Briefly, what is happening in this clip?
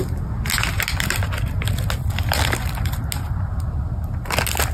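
Plastic snack wrappers crinkling as they are handled, in several irregular bursts, over a low steady hum.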